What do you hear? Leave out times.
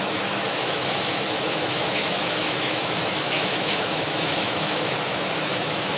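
Steady hiss from the stove as the fried masala cooks on high flame in a steel kadai.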